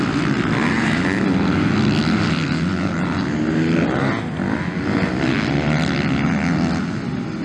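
Several MX2-class motocross bikes accelerating and revving through a dirt-track corner, their engine notes rising and falling in pitch as they pass.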